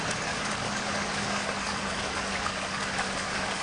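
A hand kneading and squeezing damp granular fishing groundbait in a plastic tub close to the microphone, giving a loud gritty rustle with small crackles. A steady low hum runs underneath.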